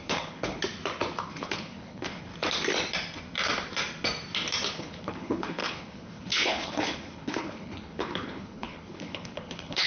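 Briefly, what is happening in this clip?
Thin tin sheet pieces of a flattened vintage toy car crunching, clinking and scraping under the lug soles of heavy combat boots as they step and grind on them.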